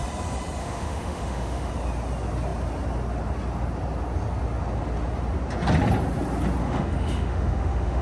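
MARTA rapid-transit train running into the station: a steady low rumble with a faint steady whine early on, and a short louder rush of noise about five and a half seconds in.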